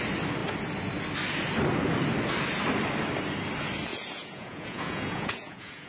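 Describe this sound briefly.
Loud, steady noise of cookware production-line machinery running: a rotary machine and a belt conveyor handling non-stick pans.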